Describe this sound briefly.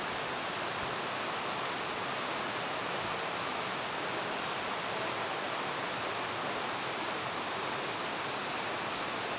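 Steady rushing of a shallow river flowing through a narrow rock gorge.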